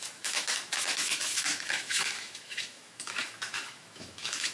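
A deck of tarot cards being shuffled by hand, a quick run of sharp card snaps in two bursts.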